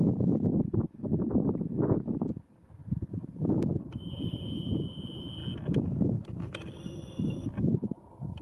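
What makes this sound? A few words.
rifle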